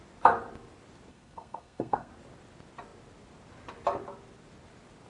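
A handful of light metallic knocks, each with a short ring, from a steel panel radiator being shifted and seated onto its wall brackets.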